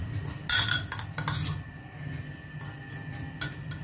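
Steel spoon knocking against a glass bowl and jar while ground spice mix is spooned in. One sharp knock comes just under a second in, followed by several lighter taps, over a faint steady hum.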